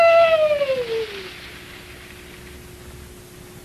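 A person's long, high, wordless yell that slides slowly down in pitch and stops about one and a half seconds in. After it there is only a faint steady hum and hiss from the old film soundtrack.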